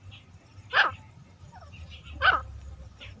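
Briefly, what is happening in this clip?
Female grey francolin calling.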